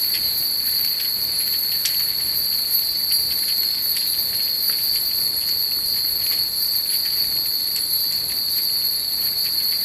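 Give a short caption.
Many wind chimes (fūrin) tinkling in small, irregular scattered strikes. Behind them runs a steady, shrill high two-toned drone, most likely a chorus of night insects, which is the loudest sound throughout.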